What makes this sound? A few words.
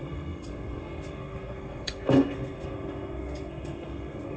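glass cup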